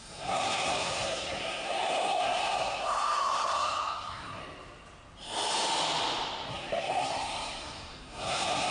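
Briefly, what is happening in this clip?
Forceful kata breathing from several karateka performing a Goju-ryu breathing kata.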